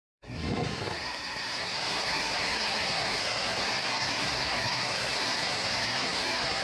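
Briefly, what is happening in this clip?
The River Ogmore in flood rushing and churning through the arch of an old stone bridge: a loud, steady noise of fast water.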